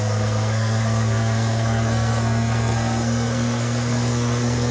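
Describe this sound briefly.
Outboard motor running steadily at cruising speed with the boat underway.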